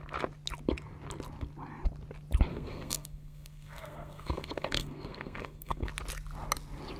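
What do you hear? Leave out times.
Close-miked eating of stracciatella pudding with a metal spoon: wet mouth clicks and lip smacks, soft chewing and faint crunching of the chocolate flakes, in a steady stream of sharp little clicks.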